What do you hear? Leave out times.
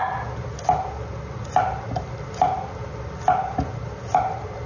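Kitchen knife chopping a carrot on a wooden cutting board.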